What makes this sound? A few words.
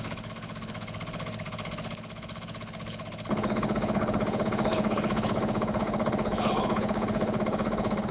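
tractor engine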